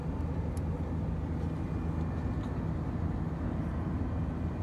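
Cabin noise of an Airbus A320 climbing after takeoff, heard from a window seat beside the engine: the steady low rumble of its IAE V2500 turbofans mixed with rushing air.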